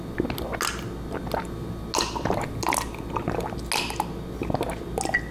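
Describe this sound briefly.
A person drinking down a glass of liquid: faint, irregular swallowing gulps and wet mouth clicks, a few of them louder.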